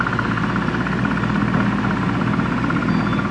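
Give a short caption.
Komatsu excavator's diesel engine running steadily, with a fast even pulsing and a low hum.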